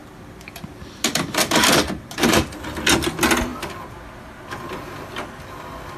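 VHS cassette pushed into a Panasonic VCR: a quick run of plastic clicks and clunks as the loading mechanism takes the tape in. It is followed by a quieter mechanical whir as the deck threads the tape and starts to play.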